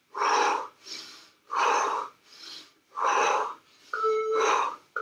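A man breathing hard in even exhalations, about one every second and a half, in time with scissor kicks. Near the end an interval timer beeps twice, a second apart, counting down the end of the work set.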